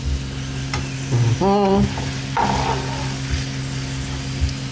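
Chips deep-frying in a pan of hot oil, sizzling steadily while a slotted spatula stirs and turns them, with a few light clicks. A short voice-like sound comes a little under two seconds in.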